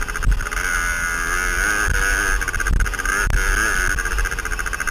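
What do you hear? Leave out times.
Suzuki DS80's small two-stroke single-cylinder engine running under way, its pitch rising and falling with the throttle. Wind rush and frequent low thumps from the bumpy track are heard on the helmet-mounted microphone.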